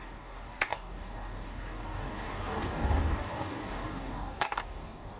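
Small metal engine parts lifted off a cylinder head clinking into a plastic parts tray: two sharp clicks about four seconds apart, with some handling noise between them, over a low steady hum.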